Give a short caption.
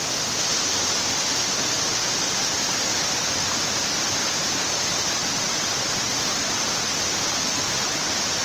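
Waterfall and the shallow rocky stream below it rushing steadily.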